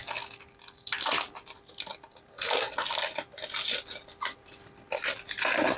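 Trading-card pack wrapper being torn open and crinkled by hand, in a series of short, irregular rustling crackles.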